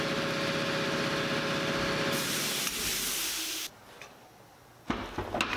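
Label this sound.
machine hum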